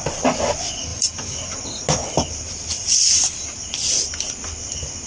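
Insects chirping steadily in the background, with two sharp clicks a second apart and two short rustling noises a little later.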